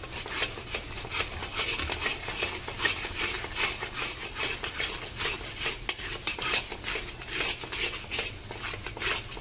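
Metal spatula scraping and stirring khoa in a metal kadhai, a quick, continuous run of scrapes against the pan as the khoa is roasted in ghee. A steady low hum runs underneath.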